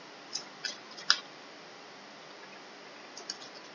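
Computer mouse button clicks, short and sharp: three within the first second and a half, then a quick pair about three and a half seconds in, over faint room hiss.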